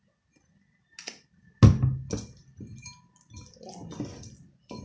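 Hands rubbing seasoning into raw chicken drumsticks in a bowl: wet squishing and small clicks, starting about a second in, with one loud thump just before two seconds in.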